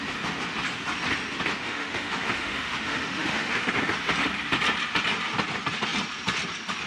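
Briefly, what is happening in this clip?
WD Austerity 2-8-0 steam locomotive No. 90733 working a passenger train past at close range: rapid, even exhaust beats and the clatter of the coaches over the rail joints.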